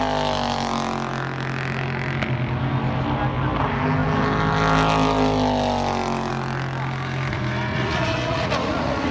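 GT racing car engines at full throttle passing along the circuit. Their pitch falls as one car goes away, climbs to a loud pass about four to five seconds in, then drops again as that car moves off.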